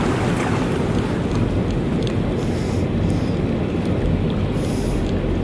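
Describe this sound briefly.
Steady wind noise on the microphone over open harbour water, with a faint steady hum underneath.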